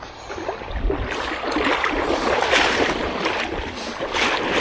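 Water splashing and sloshing in irregular surges, starting suddenly.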